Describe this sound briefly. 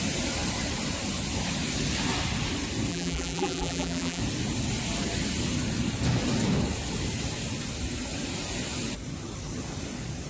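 Rice crispy ball production line running with a steady machine noise and a thin high whine, while a stream of puffed rice balls pours with a rushing patter into a plastic bin.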